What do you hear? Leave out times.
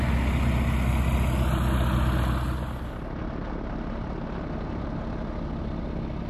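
Super Petrel 100 amphibian's Rotax 912 engine running at low power during the landing rollout and taxi, a steady low hum.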